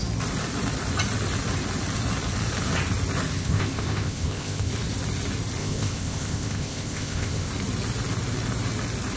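Water boiling in a metal pan with a block of instant noodles in it, a steady low bubbling, with a few faint light clicks in the first half.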